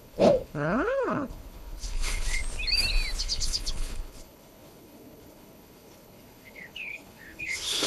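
Birds chirping over a soundtrack, with a short pitched sound that rises and falls about half a second in and a loud falling swoosh near the end.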